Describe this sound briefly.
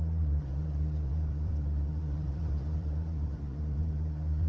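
A boat's engine running steadily under way, an even low drone that does not change.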